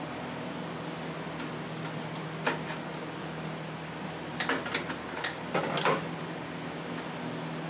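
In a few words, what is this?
socket wrench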